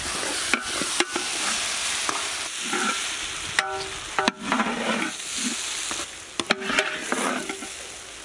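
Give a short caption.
Boiled basmati rice being turned into sizzling vegetables in a large metal cooking pot over a steady frying hiss. The metal ladle scrapes and knocks against the pot several times, with short ringing scrapes.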